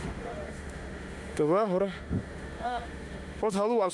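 A man speaking in short bursts with pauses, over a steady low rumble of street traffic.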